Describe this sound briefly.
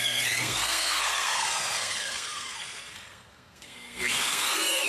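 DeWalt right-angle drill with a spade bit boring holes through wooden studs for wiring: about five runs with short pauses between, the motor's whine rising and falling as the bit bites and breaks through.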